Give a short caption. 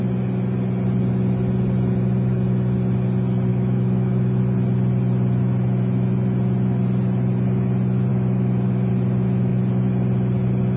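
Engine running loudly at a steady drone.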